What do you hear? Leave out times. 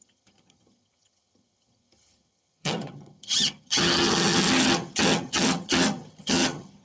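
Power drill driving a screw into metal roofing: a few light knocks.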